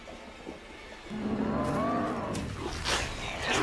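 A deep, monstrous growling roar, the voice of a demon, starts about a second in and arcs up and down in pitch. A second snarl follows near the end.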